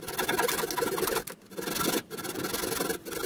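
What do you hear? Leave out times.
Small pull saw trimming glued wooden plugs flush with a timber frame.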